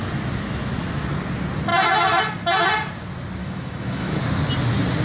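Bus horn sounding two short blasts, with a longer horn note starting near the end, over the rumble of road traffic and engines.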